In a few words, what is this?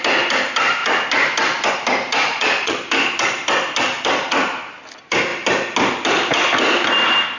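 hammer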